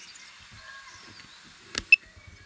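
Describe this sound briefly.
Birds chirping and singing over an outdoor background.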